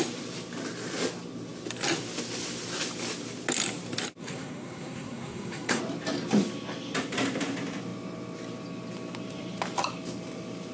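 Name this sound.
ice cubes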